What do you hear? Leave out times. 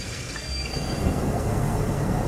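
Train of vintage passenger carriages rolling slowly past, rumbling on the rails.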